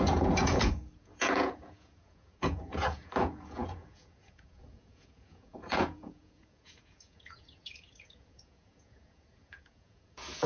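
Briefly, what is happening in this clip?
Metal parts and hand tools knocking and clinking as they are handled on a workbench: scattered single knocks.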